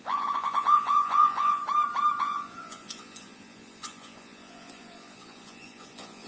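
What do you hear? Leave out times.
Zebra dove (perkutut) singing.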